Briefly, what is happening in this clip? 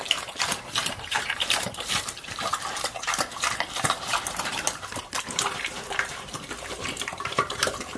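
A pig eating wet grain-and-scraps slop from a trough: a continuous, irregular run of wet smacking, slurping and chewing as its snout works through the mash.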